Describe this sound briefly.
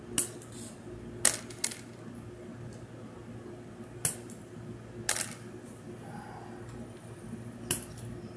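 Small wire cutters snipping and clicking as thin battery balance wires are trimmed: about seven sharp clicks at irregular intervals, over a faint steady hum.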